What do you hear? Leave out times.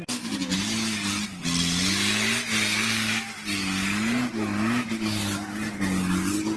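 Off-road 4x4 engine revving hard and unevenly under heavy load, pitch rising and falling as the vehicle claws up a steep dirt climb with its wheels spinning on loose ground.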